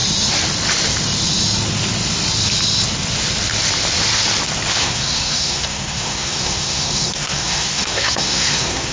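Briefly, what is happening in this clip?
Steady high-pitched outdoor hiss, of the kind insects or wind make.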